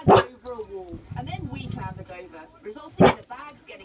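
Collie-cross dog giving two short, loud woofs about three seconds apart, with low growling between them, at a deer it has spotted outside the window.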